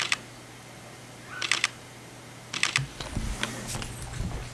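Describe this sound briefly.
Camera shutter firing in short bursts of three to five rapid clicks, several bursts in a row, as a photographer shoots a sequence of stills.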